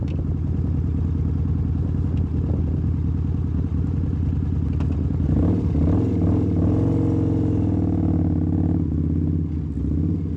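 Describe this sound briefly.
Harley-Davidson V-Rod's V-twin engine, running loud through a TAB slash-cut exhaust with the baffles removed, while the bike is ridden. The engine note climbs and drops several times as it accelerates and eases off.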